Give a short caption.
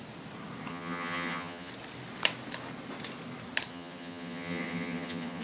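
African grey parrot eating from a ceramic food dish: faint, irregular sharp clicks and crunches as its beak picks up and cracks seeds and bits of dried fruit, with soft rustling of the shredded paper underfoot.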